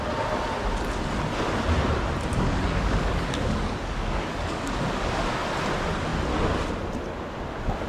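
Sea swell washing and sloshing against sea-cliff rock and a sea kayak's hull as the kayak is paddled, with some wind on the microphone.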